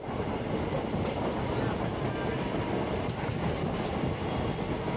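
Indian Railways 12348 Sahid Express passenger coach running steadily on the track, the wheels' noise on the rails filling the sound.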